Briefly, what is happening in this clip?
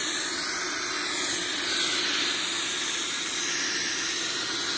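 Polti Cimex Eradicator steam nozzle blowing superheated dry steam in a loud, steady hiss.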